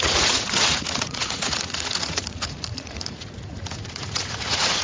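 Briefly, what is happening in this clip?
Large cucumber leaves rustling and crackling as they are pushed aside by hand.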